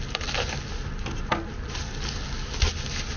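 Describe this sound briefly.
Plastic bubble wrap crinkling and crackling as it is cut open with a knife and pulled apart by hand, with a few sharp cracks.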